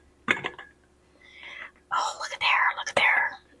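Soft whispered muttering over a silicone spatula scraping tomato sauce through a stainless canning funnel into a glass jar, with a sharp tap about three seconds in.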